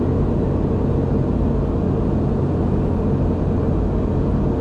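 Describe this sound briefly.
Steady cabin noise of a Boeing 717-200 airliner in flight, heard from a window seat: an even, unchanging rush with a low hum from its two tail-mounted Rolls-Royce BR715 turbofans.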